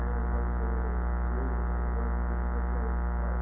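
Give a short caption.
Steady electrical mains hum from the microphone and recording chain, a low buzz that carries on unchanged.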